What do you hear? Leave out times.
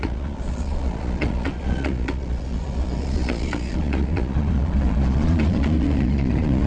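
Diesel locomotive passing close by at the head of a passenger train.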